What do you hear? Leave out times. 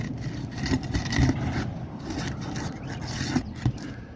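Flat metal pry bar scraping and prying under asphalt shingles, lifting the tabs loose, in many short, irregular scrapes and clicks.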